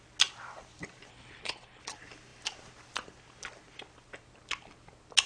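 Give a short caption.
Close-miked eating sounds.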